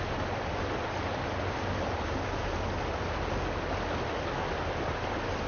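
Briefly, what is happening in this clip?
Shallow stream rushing over rocks and boulders in a riffle, a steady even rush of water.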